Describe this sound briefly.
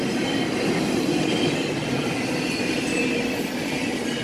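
Double-stack intermodal well cars rolling past at close range: a steady rumble of steel wheels on the rails with clacking over the joints and a thin wheel squeal at times.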